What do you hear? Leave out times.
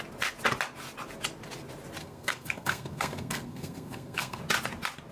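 A deck of cards being shuffled by hand, giving irregular sharp flicks and clicks as the cards slap against each other.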